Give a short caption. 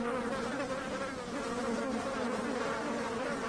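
Flying insects buzzing close by.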